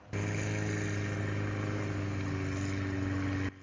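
Off-road 4x4's engine running hard at steady high revs as it churns through deep mud, the note held without rising or falling. It cuts in about a third of a second in and cuts off suddenly just before the end.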